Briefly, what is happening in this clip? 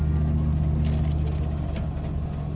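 Motor vehicle on the move: a steady low engine drone with road noise.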